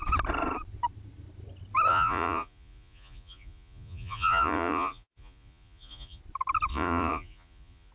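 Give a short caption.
Barn owls in the nest box giving repeated hissing snore calls.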